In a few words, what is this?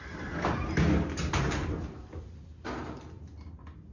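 elevator door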